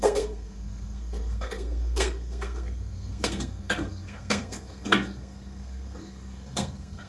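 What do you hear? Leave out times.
Kitchen clatter: a dozen or so irregular knocks and clicks as dishes, utensils and cupboard doors are handled.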